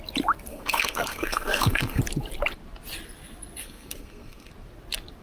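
Water splashing and dripping close by in short, irregular bursts for about two seconds, then quieter, with a single sharp click about four and a half seconds in.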